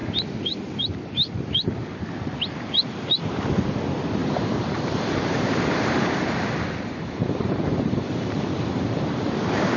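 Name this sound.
ocean waves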